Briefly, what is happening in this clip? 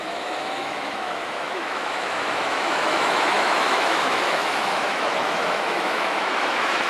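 Low-floor city tram approaching on its tracks and passing close by, over a steady hiss of traffic on wet roads.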